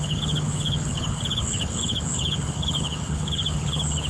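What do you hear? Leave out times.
Insects chirping in a field: a steady high-pitched buzz with a rhythmic series of quick chirps repeating without a break. A low steady hum runs underneath.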